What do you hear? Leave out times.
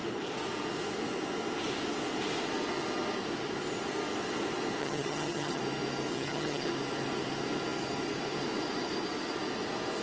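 DCZ70 oscillating-knife flatbed cutting machine running as it cuts a board.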